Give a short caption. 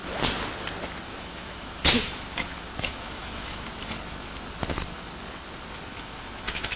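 Scattered sharp snaps and clicks of dry twigs being broken and handled, a few of them louder.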